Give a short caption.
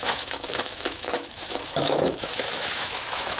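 Plastic mailer envelope crinkling and rustling as it is slit open with a box cutter and its contents pulled out, with many short crackles throughout.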